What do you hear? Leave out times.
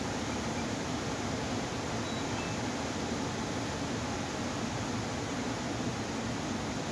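Water rushing steadily through the open sluice gates of a river weir and churning in the basin below, the river running high in the rainy season.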